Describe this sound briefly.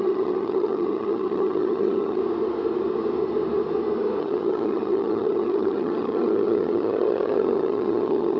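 Steady, dense droning of room resonances: recorded speech played back into the room again and again until only the room's resonant frequencies remain, the words smeared into a continuous hum. It holds loud and even, with no breaks.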